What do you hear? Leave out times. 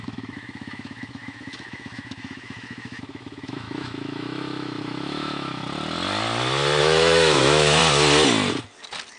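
Pit bike engine revving up and down repeatedly as it is ridden at a short steep climb, with two long hard revs.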